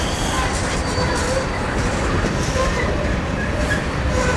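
Covered hopper cars of a freight grain train rolling past: a steady rumble of wheels on rail, with brief squeals here and there.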